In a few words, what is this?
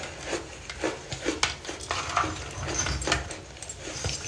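baking soda crunching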